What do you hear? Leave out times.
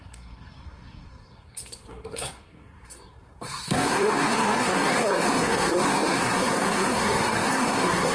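Handheld propane torch burning with a steady hiss, its cylinder getting low on propane.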